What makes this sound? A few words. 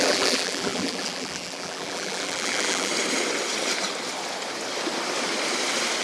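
ocean waves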